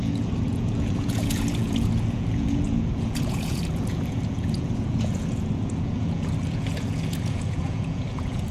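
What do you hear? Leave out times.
A boat engine runs steadily with a low drone over splashing, lapping river water.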